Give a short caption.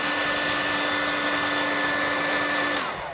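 Panasonic EH-NA45 nanoe hair dryer blowing steadily with a motor whine.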